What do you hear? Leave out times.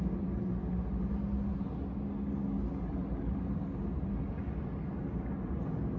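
Deep, steady rumbling roar from a video-art installation's soundtrack, played loud in the hall.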